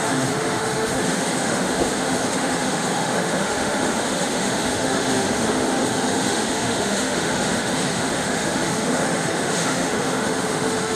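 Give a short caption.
Motorised carpet-washing machine running steadily as its brush scrubs a soaked rug, with water spraying from a hose onto the carpet.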